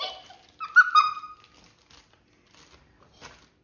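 A young girl laughing, with a short high-pitched squeal about a second in, followed by a few faint knocks.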